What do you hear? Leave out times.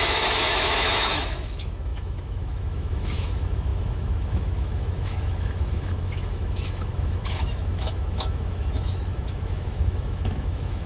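Magic Bullet blender motor running with the cup pressed down on the base, blending fruit.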